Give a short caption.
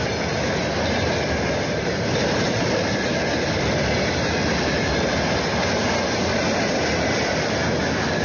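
Long freight train of tank cars and hopper wagons rolling past at speed behind a VL80S electric locomotive: a loud, steady rumble and clatter of steel wheels on the rails.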